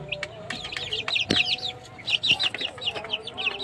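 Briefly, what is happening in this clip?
A flock of month-old mangon chicks peeping constantly, with many short high-pitched cheeps overlapping.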